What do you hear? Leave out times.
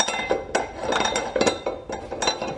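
Steel rear sprocket clinking and scraping against the ATV's rear hub as it is worked back onto the axle.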